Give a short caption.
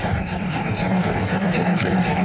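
Running noise of an O-gauge model steam train, picked up close by from on board the train.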